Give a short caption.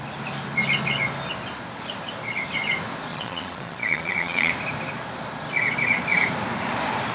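Small birds chirping and singing.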